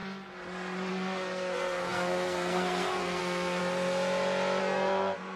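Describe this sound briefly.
Škoda 130 RS race car's engine running hard under throttle.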